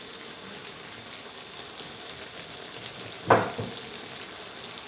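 Pork and mixed-vegetable stir-fry sizzling steadily in a metal wok; about three and a half seconds in, the metal ladle knocks sharply against the wok, with a smaller knock just after.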